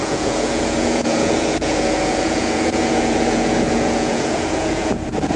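Steady hum and whir of an idling police patrol car, its engine and ventilation fan running together, with a couple of faint clicks.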